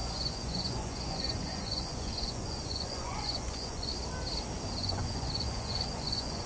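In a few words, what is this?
insects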